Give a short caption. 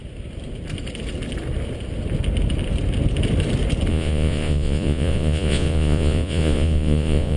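Mountain bike ridden fast down a dirt trail.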